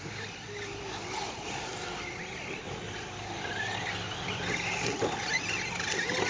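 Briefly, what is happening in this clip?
Radio-controlled race cars' motors whining as they race past, the high pitch rising and falling many times as they accelerate and slow.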